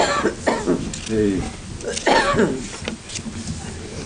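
A few short coughs and throat-clearings, the loudest a little over two seconds in, with a brief low murmur of a voice between them.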